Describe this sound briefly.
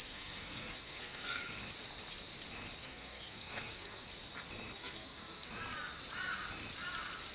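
Steady high-pitched buzzing of cicadas in the trees, with scattered faint tinkling of wind chimes.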